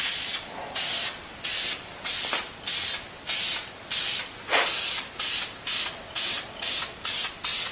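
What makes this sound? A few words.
spray can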